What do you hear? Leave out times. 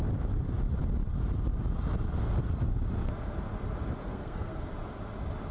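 Wind rushing over a helmet-mounted microphone, with the motorcycle's engine and tyres droning steadily underneath while cruising at highway speed.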